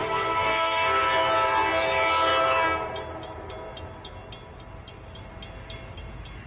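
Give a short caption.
CSX diesel locomotive's multi-chime air horn sounding the grade-crossing signal of long, long, short, long blasts, the last one the longest.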